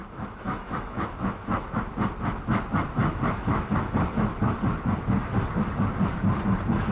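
Model steam train running along a layout's track: a steady rhythmic beat of about three a second that grows louder as it draws near.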